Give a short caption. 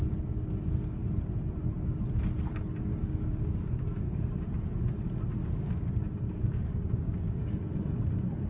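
Aircraft engine and cabin noise heard from inside a passenger plane: a steady low rumble with a faint steady hum over it.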